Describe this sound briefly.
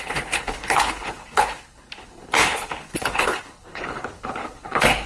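Small plastic toy pieces and packaging being handled in a plastic toy case: irregular clicks, taps and rustles, with a few dull knocks against the table.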